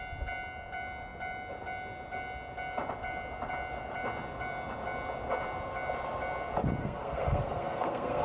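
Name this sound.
train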